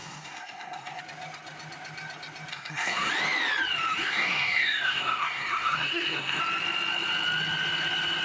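Air-cooled VW engine with its fan-shroud plate cut and bent close to the cooling blower, so the fan gives a turbo-like "nging" whine. The whine first sinks as the revs drop, then the engine is blipped twice on the carburettor throttle, the whine rising and falling with each blip, and about two-thirds through it is held at a steady raised speed.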